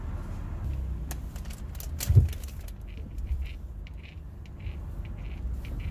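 Car engine idling, heard as a steady low rumble inside the cabin, with handling clicks and light rustling and one louder thump about two and a half seconds in.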